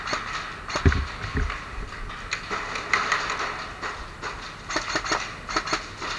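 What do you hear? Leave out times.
Irregular sharp clicks and pops in short clusters.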